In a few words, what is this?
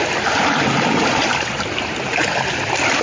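waves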